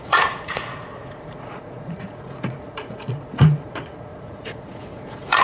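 Fastpitch softball bat striking pitched balls: two sharp, ringing cracks about five seconds apart, with a few fainter knocks in between.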